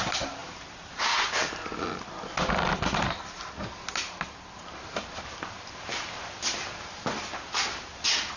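Scattered clicks, knocks and brief scuffs of someone handling things and moving about, with a short run of knocks about two and a half seconds in.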